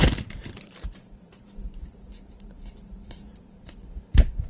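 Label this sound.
card pack wrapper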